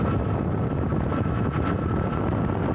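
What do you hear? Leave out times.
Loud, steady engine and road noise of an open-sided passenger vehicle driving along, with wind on the microphone.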